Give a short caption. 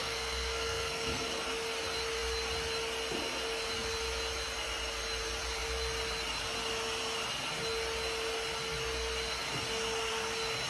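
Vacuum cleaner running steadily, its motor whine holding one pitch with slight wavers.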